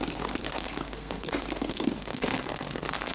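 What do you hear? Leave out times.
Hands kneading and pressing a mound of damp flour dough on a hard floor.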